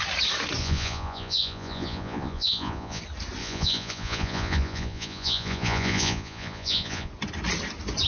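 A small bird calling nearby, short high single notes repeated every second or so, over faint rustling of a kitten moving through leafy plants.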